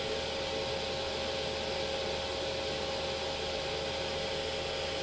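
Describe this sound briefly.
Steady machine running noise: an even hiss with a constant high hum held at one pitch, unchanging throughout.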